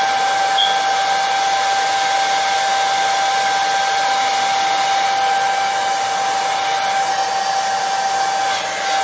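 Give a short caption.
Handheld hair dryer blowing steadily.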